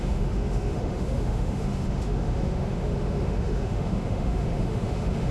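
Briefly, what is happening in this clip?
Semi-truck diesel engine and road noise heard from inside the cab while driving, a steady low drone whose engine note changes a couple of times.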